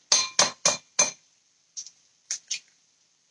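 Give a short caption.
Eggs tapped against the rim of a glazed ceramic mixing bowl to crack them.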